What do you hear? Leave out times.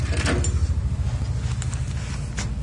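A door being opened by its metal knob: two sharp latch and handle clicks.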